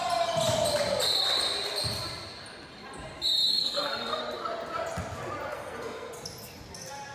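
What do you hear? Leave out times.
A basketball dribbling and bouncing on a hardwood gym floor during a game, with voices of players and spectators throughout, echoing in a large hall.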